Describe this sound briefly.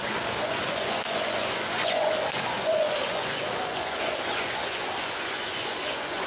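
Insects chirping steadily in a high, pulsing drone.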